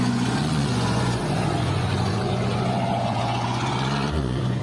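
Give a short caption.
A small tanker truck's engine running as it climbs past close by, growing louder as it approaches.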